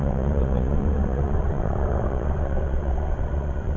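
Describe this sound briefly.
Diesel engines of two class 37 locomotives heading a test train, a low rumble heard from beyond view.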